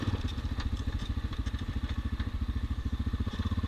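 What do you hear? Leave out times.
ATV engine running as the quad rides over a rocky gravel creek bed. The engine note shifts several times with the throttle, and the tyres crunch over loose stones.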